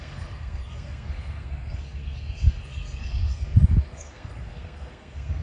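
Outdoor ambience of faint bird chirps over a steady low rumble, with two short thumps about two and a half and three and a half seconds in, the second the loudest.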